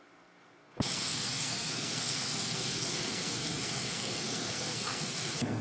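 A steady, loud spraying hiss starts abruptly about half a second in and runs for roughly five seconds. Near the end it gives way to the low hum of a car's engine.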